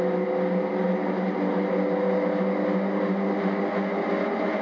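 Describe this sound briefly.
Rolling-resistance test rig running: a Specialized S-Works Ground Control mountain-bike tyre spinning on a motor-driven drum, giving a steady mechanical hum and whine. Several tones in the whine slowly rise in pitch.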